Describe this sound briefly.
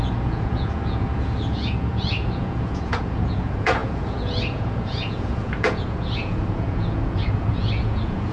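Small birds chirping again and again.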